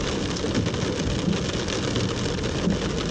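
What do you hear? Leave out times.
Heavy rain falling steadily on a car's roof and windscreen, heard from inside the moving car.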